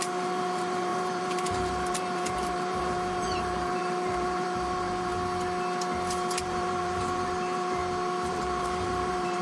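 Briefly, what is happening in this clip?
Steady electric hum of a Juki industrial sewing machine's motor running, with fabric rustling and small clicks as the cloth is handled.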